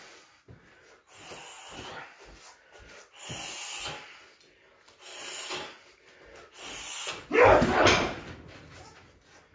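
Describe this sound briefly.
Bare shin kicks hitting a car tyre mounted on a heavy free-standing boxing stand.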